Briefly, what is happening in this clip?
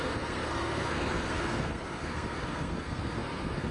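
A vehicle engine drones steadily while moving, mixed with wind buffeting the microphone.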